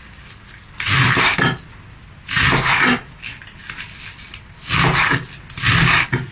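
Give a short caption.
Kitchen knife chopping green onions on a wooden cutting board, each cut a short crisp knock on the board.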